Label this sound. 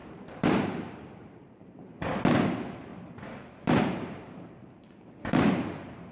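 fireworks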